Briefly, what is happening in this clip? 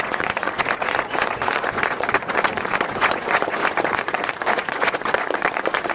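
Crowd applauding steadily, a dense patter of many hands clapping without a break.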